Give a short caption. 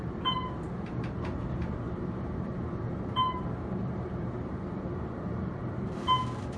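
Otis Series 1 elevator car riding up with a steady low hum.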